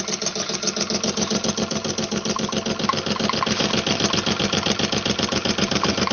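Scratch-built live-steam model engine running steadily, its steam exhaust beating in a quick, even rhythm of several beats a second over a steady hum.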